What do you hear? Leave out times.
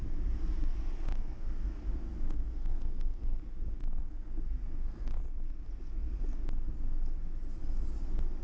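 Steady low wind-and-road rumble on a bicycle-mounted action camera while riding, with scattered light clicks and rattles.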